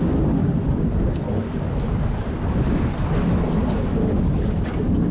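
Steady rumble of wind buffeting the microphone, with sea surf washing among the breakwater's concrete tetrapods underneath.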